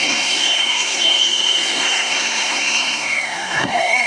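Small handheld vacuum cleaner running with a motor whine, cleaning up loose rabbit fur. It switches on and runs steadily for about three seconds, winds down, then runs again briefly and cuts off.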